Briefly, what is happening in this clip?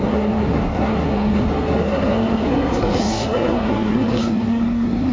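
Inline-six (M50B25TU) of a BMW 525i E34, heard from inside the cabin under way. The engine note climbs slowly through one long pull in gear.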